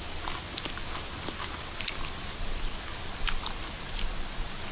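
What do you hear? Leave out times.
A person chewing a raw clove of garlic, with irregular crunches close to the microphone.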